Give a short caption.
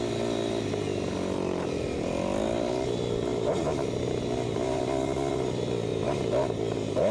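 Kawasaki KLX300R dirt bike's single-cylinder four-stroke engine heard up close from the handlebars, running at a steady cruising speed.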